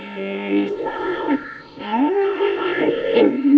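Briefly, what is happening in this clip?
Several cattle mooing, their long calls overlapping and following one another, some low-pitched and some higher.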